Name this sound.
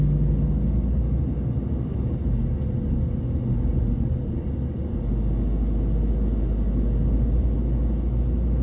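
car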